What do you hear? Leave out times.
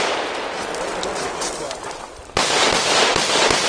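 Semi-automatic rifle fire in rapid strings of several shots, with short pauses between strings.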